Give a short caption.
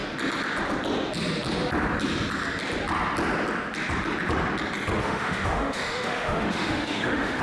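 Tap shoes striking a wooden floor in quick, dense, unbroken runs of taps: solo tap dancing.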